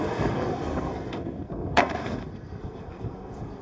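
Skateboard wheels rolling on pavement, a steady rumble that slowly fades, with one sharp board clack about two seconds in.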